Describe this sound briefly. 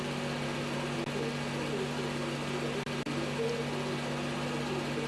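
Steady mechanical hum and whirr: a low drone with wavering higher tones over a constant hiss.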